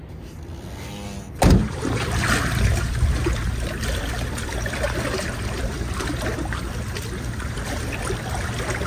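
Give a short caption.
Seawater sloshing and lapping around concrete breakwater blocks, with a steady low rumble.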